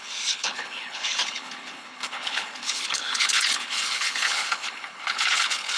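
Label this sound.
paper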